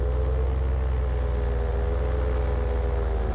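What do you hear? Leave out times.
Paramotor engine running under power, its pitch wavering as the throttle is worked.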